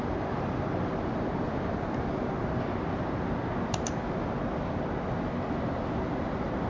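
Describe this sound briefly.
Steady rumble of jet airliner engines.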